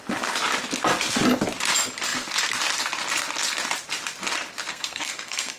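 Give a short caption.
Cardboard packaging and plastic bags being handled.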